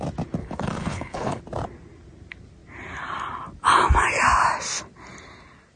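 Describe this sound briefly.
A hiker's breathing close to the microphone, with irregular crunching and rustling from moving through deep snow.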